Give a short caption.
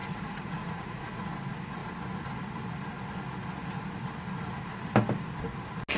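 Paper bakery bag being handled and opened: rustling and crinkling with scattered clicks and knocks.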